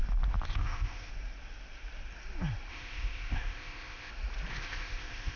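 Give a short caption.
River whitewater rushing and splashing around the bow of a Bellyak prone kayak, heard from a camera mounted low on the boat close to the water, with a steady low rumble.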